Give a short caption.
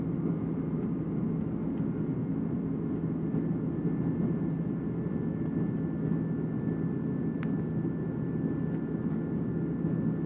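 Steady cabin noise of an Airbus A330-300 after takeoff, heard from a window seat over the wing: a constant low drone of the jet engines and airflow, with faint steady whine tones above it.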